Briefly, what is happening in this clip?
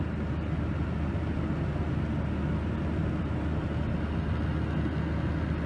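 Steady roar of a Boeing 737's engines and airflow in cruise, heard inside the cabin at a window seat over the wing, with a strong low drone underneath.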